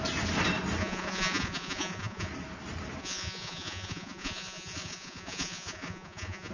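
Double-line T-shirt bag making machine running with a steady hum and repeated clacks from its heat-sealing and cutting mechanism, a sharp clack about a second in. Short hisses of air from its pneumatic cylinders come several times in the second half.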